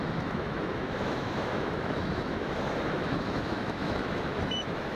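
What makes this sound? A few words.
wind noise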